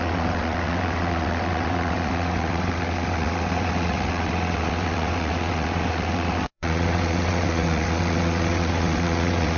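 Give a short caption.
Light touring aircraft's piston engine and propeller running at a steady cruise drone, heard from inside the cabin.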